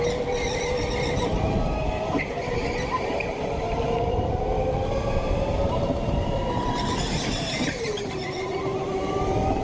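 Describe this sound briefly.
Electric go-kart running hard, its motor whine rising and falling in pitch as it speeds up and slows through the corners. Short bursts of tyre squeal come through the turns.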